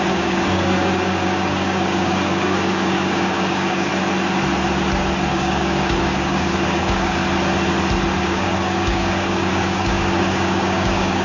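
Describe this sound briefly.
Tractor engine running steadily while its hydraulics raise and lower a double link trencher plow.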